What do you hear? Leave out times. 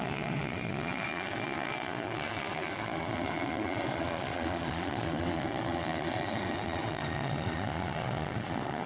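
Boeing 767-300ER twin jet engines: a steady high whine at low power.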